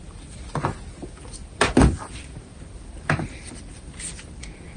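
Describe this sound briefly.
A small power screwdriver or drill running in four short bursts, backing out the screws of an angle grinder's gear housing, with clicks and knocks of metal parts being handled between them.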